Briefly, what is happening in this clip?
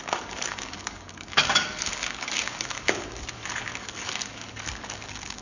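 Clear plastic packaging film and small plastic parts bags being handled and crumpled, an irregular crinkling rustle with frequent short, sharp crackles.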